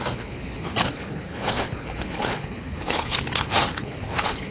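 Footsteps crunching on loose gravel and shale, a step about every three-quarters of a second.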